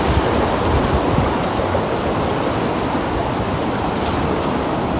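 Sea waves washing steadily against shoreline rocks, a constant rushing noise with a brief low rumble at the very start.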